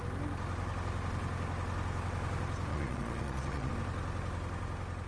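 Jodel DR1050's flat-four aircraft engine and propeller running steadily after a start, heard from inside the cockpit: a loud, even, deep drone that eases slightly near the end.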